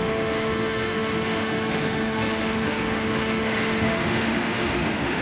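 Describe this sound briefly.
Fully automatic horizontal hydraulic waste-paper baler and its feed conveyor running: a steady machine drone with several held steady tones over a rushing noise.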